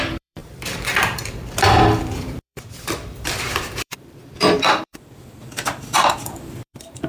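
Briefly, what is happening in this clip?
Glass items and a metal-framed mirrored tray clinking and tapping as they are set down on a marble counter.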